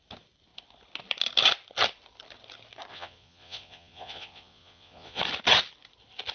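Sheets of a paper letter crinkling and tearing in a baby's hands, in several short, sharp rustles, loudest about a second in and again about five seconds in.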